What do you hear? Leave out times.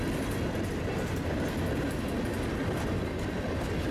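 Freight train of covered hopper cars rolling past at close range: a steady rumble of steel wheels on the rails, with clicking as the wheels cross the rail joints.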